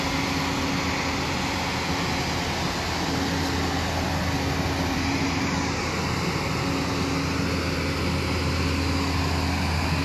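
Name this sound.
excavator engine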